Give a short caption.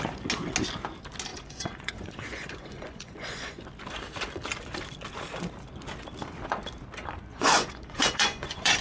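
Metal clinks and scrapes of silver rings and bangles against a steel thali as food is scooped up by hand. They come as scattered sharp clicks.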